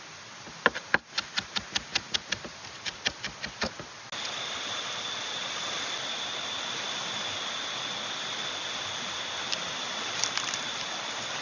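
A quick run of knife chops, about four to five a second, for a few seconds. Then rushing water of a fast shallow river over stones, with one steady high-pitched insect whine over it.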